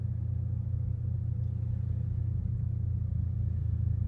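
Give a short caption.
Twin-turbocharged 2011 Ford Mustang engine heard from inside the cabin while driving at low rpm and light throttle, off boost.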